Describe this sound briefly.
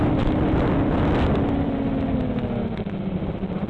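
Onboard sound of a 7-inch FPV quadcopter's 2508 1750 kV brushless motors and propellers: a steady buzzing whine whose pitch dips and rises with the throttle.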